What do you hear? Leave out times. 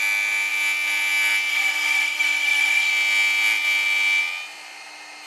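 CNC router spindle running with a steady high whine while its bit cuts carob wood.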